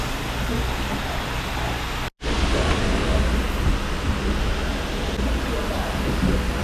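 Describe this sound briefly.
Dog-wash station hose sprayer running at strong water pressure, a steady hiss of spraying water over a low rumble.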